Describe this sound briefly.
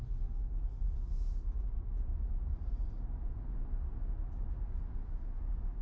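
Steady low rumble of road and wind noise from a Tesla Model Y, an electric car, as it pulls onto a highway and gathers speed.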